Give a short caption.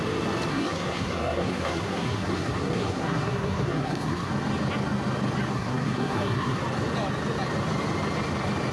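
Busy outdoor ambience: background voices over the steady hum of vehicle engines running.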